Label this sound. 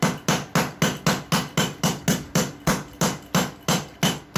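hammer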